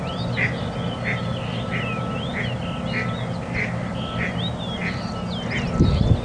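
A spring chorus calling from a flooded marsh: one call repeats about every two-thirds of a second under a steady tangle of short, higher, rising calls. Footsteps on a wet path come in over the last second or so.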